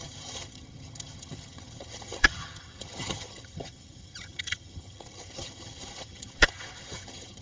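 Axe chopping into a log: two sharp strikes about four seconds apart, with a campfire crackling between them.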